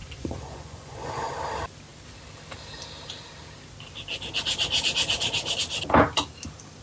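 A sanding stick rubbed in quick short back-and-forth strokes against a small plastic kit wheel for about two seconds, cleaning up the part, after a brief scrape a couple of seconds earlier. A sharp knock follows the sanding, with a lighter one just after.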